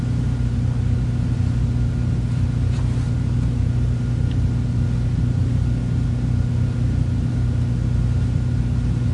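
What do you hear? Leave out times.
A steady low hum of room machinery.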